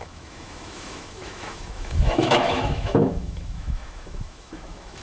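Metal rattling and scraping from handling the racks and door of a steel cabinet smoker, loudest a little before the middle, then a single sharp click near the end.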